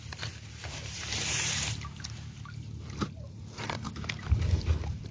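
Rustling and light clicking from handling a scarecrow's cloth and rice stalks, with a short, louder brushing rustle about one and a half seconds in. Low rumbling handling noise builds near the end.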